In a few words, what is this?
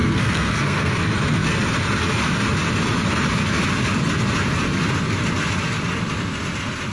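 subway train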